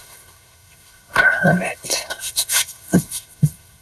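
Tarot cards being handled and shuffled by hand: a sharp tap about a second in, then a run of soft, irregular clicks and riffles.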